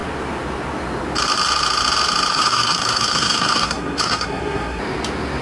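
Onda V972 tablet camera's shutter sound from its speaker, repeating rapidly as a continuous bright chatter for about two and a half seconds, then a short second burst just after: burst-mode shooting. A steady low hum lies underneath.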